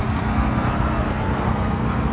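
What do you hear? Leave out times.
Steady low rumble of vehicle engines and traffic, with a faint steady hum.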